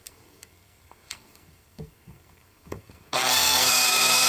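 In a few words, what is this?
cordless drill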